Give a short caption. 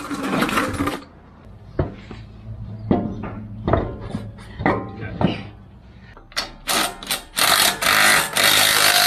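Front wheel going back onto a 4WD's hub with knocks and clicks as the wheel is hung and the nuts started.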